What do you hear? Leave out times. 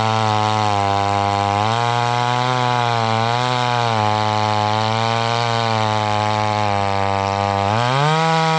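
Salem Master 6220G 62cc two-stroke chainsaw at full throttle with its 20-inch bar buried in a large log; the engine pitch sags under load several times.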